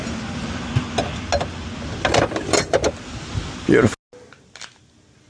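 A string of sharp metallic clicks and clacks from a grey metal outdoor AC disconnect box being handled and closed up after power is restored, over a steady outdoor background hiss. After about four seconds the sound cuts abruptly to near silence.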